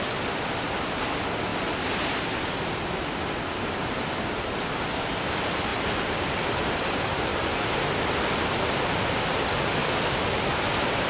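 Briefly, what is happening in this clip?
Ocean surf breaking and washing over rocks.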